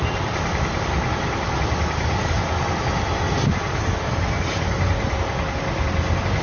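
Diesel tractor engine idling steadily, with a short falling tone about three and a half seconds in.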